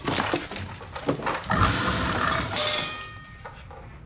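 A man clambering in through a kitchen window over the sink: a run of knocks, scrapes and bumps against the counter and fittings, then a louder clatter about two seconds in that ends in a brief ring and fades by about three seconds in.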